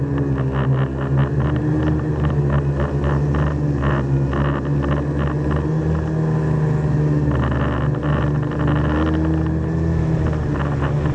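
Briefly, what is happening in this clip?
Quadcopter drone's propellers humming in flight, the pitch wavering as the motors adjust.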